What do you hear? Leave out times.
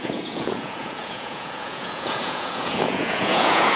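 Wind rushing over the microphone and road noise from a bicycle riding along.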